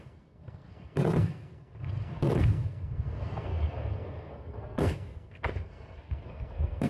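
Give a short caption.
Daytime aerial firework shells bursting overhead in over a dozen sharp, loud bangs at uneven spacing, each trailing off in an echo. They are smoke-and-report shells, seen only as white puffs in the daylight sky.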